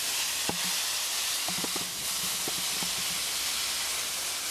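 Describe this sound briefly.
Garden hose spraying water in a steady hiss.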